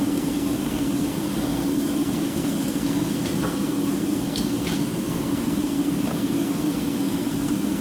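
A steady low machine hum, like room equipment or ventilation running, with a few faint light taps near the middle as a plastic drafting triangle is moved about on paper.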